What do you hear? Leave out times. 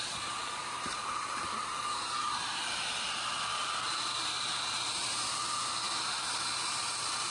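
Handheld hair dryer blowing steadily with a faint whine, drying a wet puppy's coat.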